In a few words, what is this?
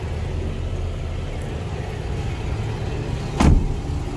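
car door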